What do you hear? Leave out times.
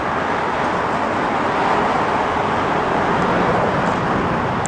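Jet engines of an easyJet Airbus A320 landing.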